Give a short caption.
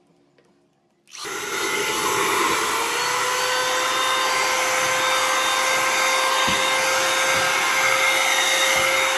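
Homemade PVC-pipe vacuum cleaner, a high-speed RS380 DC motor spinning a hair-dryer fan, switched on.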